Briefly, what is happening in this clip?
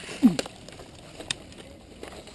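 Brush rustling and small knocks of gear as a person moves through undergrowth carrying an airsoft rifle.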